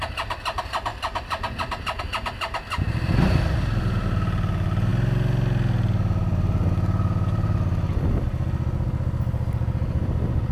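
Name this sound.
motorcycle engine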